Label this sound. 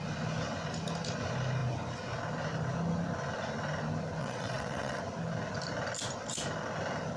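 handling small parts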